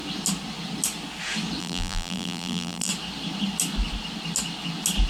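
Six sharp single clicks at a computer, unevenly spaced, as rate values are keyed into the setup software.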